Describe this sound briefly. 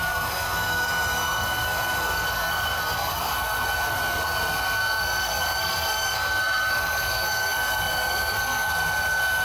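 Intex Quick-Fill battery-powered electric air pump running steadily: a high motor whine over rushing air as it inflates a chamber of an inflatable kayak.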